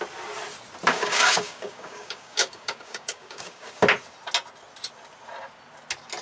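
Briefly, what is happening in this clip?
Heavy battery cables with crimped metal lugs being handled and fitted at an inverter inside a plywood box: scattered clicks, knocks and rustles.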